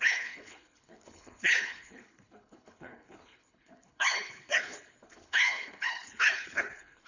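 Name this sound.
puppy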